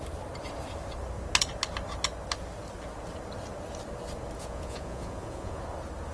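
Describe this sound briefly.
Clicks and taps of a screwdriver and fingers on a plastic control-panel housing as the screws holding its circuit board are undone.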